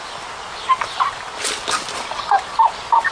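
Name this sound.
chicken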